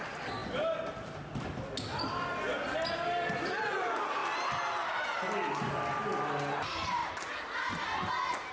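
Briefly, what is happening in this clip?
Basketball game in a large gym: the ball bouncing on the hardwood court amid players' and spectators' voices, all echoing in the hall.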